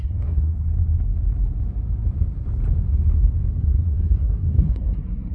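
Low, steady rumble of a car driving on a city street, heard from inside the cabin: engine and road noise.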